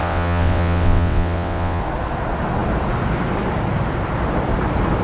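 Engine noise of an Airbus A380-861's four Engine Alliance GP7200 turbofans as the airliner climbs away after take-off: a steady low rumble, slightly louder about half a second in.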